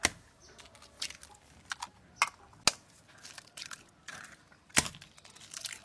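Duck eggshells being cracked one after another: a string of sharp cracks, spaced a second or more apart.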